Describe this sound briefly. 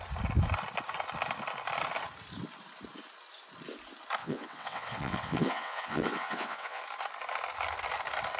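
Wheels of a die-cast model car rolling over a hard surface as it is pushed by hand, a steady rattling scrape with a few low thumps.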